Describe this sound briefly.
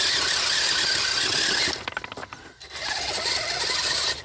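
Electric motor and gearbox of a Traxxas TRX-4 RC crawler whining, the pitch wavering with the throttle, over the clicking and scraping of its tyres on rock.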